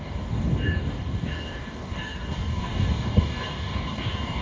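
Metra Electric Highliner II bilevel electric train moving past the platform: a steady low rumble of wheels on rail, joined about a second in by steady high whining tones, with a single thump a little past three seconds.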